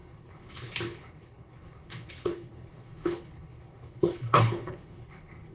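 Kitchen scissors snipping the fins off a red snapper: about six short, crisp cuts and knocks, the loudest cluster about four seconds in.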